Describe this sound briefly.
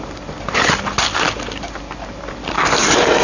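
Small brown paper envelope of dried goat's rue crinkling in the hands.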